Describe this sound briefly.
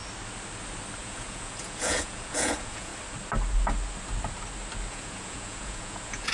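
Eating from a mess tin: a handful of short clicks and scrapes as the utensils knock against the tin, over a steady faint hiss.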